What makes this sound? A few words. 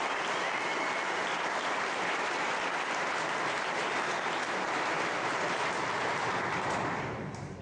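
audience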